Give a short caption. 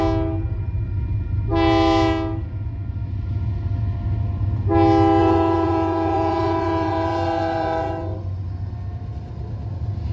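Diesel locomotive air horn, a chord of several notes, sounding the grade-crossing signal: two long blasts, a short one.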